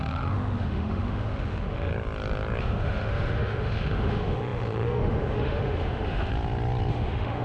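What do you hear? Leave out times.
A dirt bike engine revving hard up a steep sand hill climb, its pitch rising and falling continuously as the rider works the throttle in the loose sand. Underneath it is the low, steady idle of a nearby two-stroke dirt bike.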